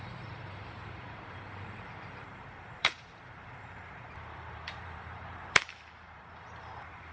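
Two shots from a Daisy 880 multi-pump pneumatic air rifle, heard from about 15 yards and fired into the air with no pellet impact. About two and a half seconds in comes a shot through a DonnyFL Ronin suppressor. Near five and a half seconds in comes a louder, sharper unsuppressed crack, with a faint click between the two.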